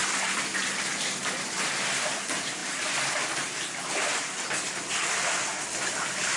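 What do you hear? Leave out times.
Floodwater on a tiled floor splashing and sloshing as it is pushed along with a floor squeegee, in a steady run of irregular swishes.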